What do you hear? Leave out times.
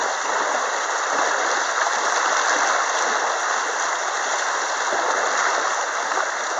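Rapids of a small river rushing and splashing around a kayak, a steady loud whitewater rush that swells and eases slightly.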